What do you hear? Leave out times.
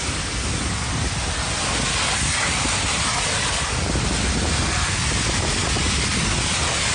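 Self-serve car wash foam brush spraying soapy foam in a steady hiss, with a low rumble underneath.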